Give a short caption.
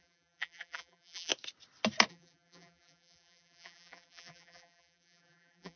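Hands working stamping tools: an ink pad pressed onto a clear acrylic stamp and the hinged plate of a stamp-positioning platform brought down on the card and lifted. This gives a few sharp clicks and knocks.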